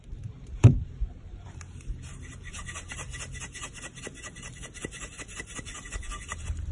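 A raw T-bone steak slaps down onto a wooden board about half a second in. Then a stainless steel shaker is shaken in quick, even strokes, rattling seasoning out over the meat.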